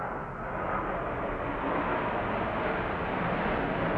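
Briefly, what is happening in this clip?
Milk mixture pouring from a glass bowl into clear plastic popsicle molds.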